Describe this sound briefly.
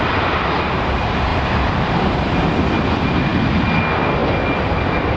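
Airbus A320-214's twin CFM56-5B turbofan engines running at takeoff power as the airliner rolls down the runway and away.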